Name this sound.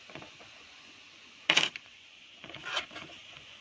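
airsoft rifle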